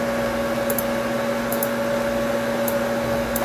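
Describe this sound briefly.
Steady electrical hum with a hiss, the background noise of a desk recording setup.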